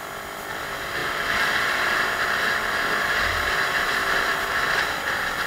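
Suzuki Let's 4 50cc four-stroke scooter running on the move: a steady engine whine with a rushing noise that grows louder about a second in and eases off near the end. A brief low bump comes about three and a half seconds in.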